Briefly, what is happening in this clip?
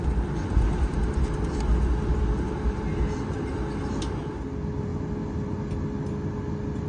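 Steady cabin noise of a Boeing 737 MAX 8 taxiing, its engines humming at low power with a steady tone under the noise.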